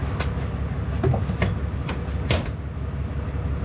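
Knocks and clatter of things being handled in a metal trailer-tongue toolbox, with the loudest knock about two and a half seconds in, over a steady low rumble.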